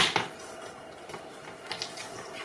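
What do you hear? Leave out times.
Plastic bottle cap clattering and sliding over wooden floorboards as a cat paws and noses it: irregular clicks and taps.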